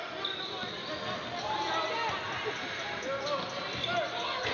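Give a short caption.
Live basketball play on an indoor court: a ball bouncing and many short sneaker squeaks on the floor, with players' voices in the gym.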